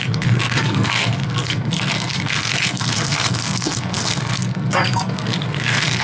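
Clear plastic bag wrapped around an MRE entrée pouch crinkling and rustling irregularly as it is slit with a knife and pulled open by hand.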